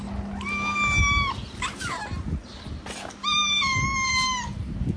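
Skinny calico cat meowing loudly from hunger: long, high meows of about a second each, with a short falling one between and another starting near the end.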